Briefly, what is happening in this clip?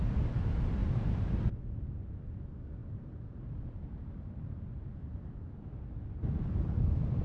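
Wind rushing and buffeting over the microphone in flight, loud and heaviest at the low end.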